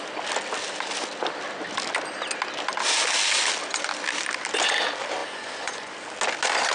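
Airsoft guns firing in scattered sharp snaps and clicks at irregular intervals, with a short hiss about three seconds in and a quick run of shots near the end.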